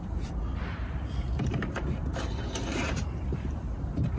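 A few light knocks and clunks from a plastic engine-oil bottle being handled and set down after topping up: one about one and a half seconds in, a short cluster near the middle, and two more near the end.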